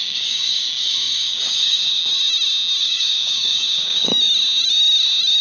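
MicMag Handy magnetic field detector sounding its audio signal as it picks up the pulsed field of an MRS 2000 PEMF probe: a steady high tone with a rasping pulse about twice a second. A light knock about four seconds in.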